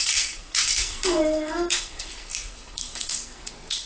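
Neon glow-stick bracelets being bent by hand, their inner glass vials cracking in an irregular run of sharp snaps and crackles, like knuckles cracking; breaking the vials is what sets them glowing.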